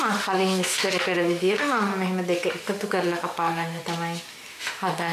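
A woman speaking for about five seconds, with a short hiss at the very start, then a brief pause.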